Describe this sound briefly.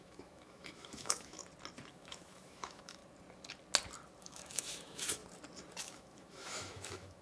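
Close-miked eating sounds: a person chewing and biting tteokbokki.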